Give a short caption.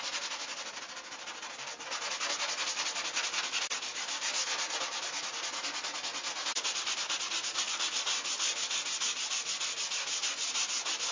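Hand block sanding of body filler on a car fender: a Dura Block sanding block with 3M sandpaper rasping in quick back-and-forth strokes.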